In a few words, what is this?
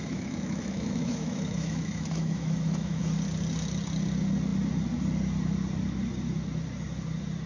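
vehicle engine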